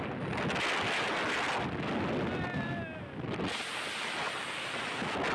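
Heavy wind rushing over the microphone of a motorcycle riding at speed, with the bike's road noise under it. About two and a half seconds in, a short wavering high tone rises over the rush.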